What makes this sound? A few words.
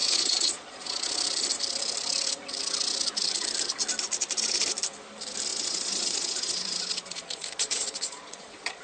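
sandpaper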